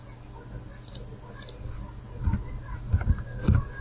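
Computer mouse clicking a few times, with several low thumps in the second half, the loudest a sharp knock about three and a half seconds in.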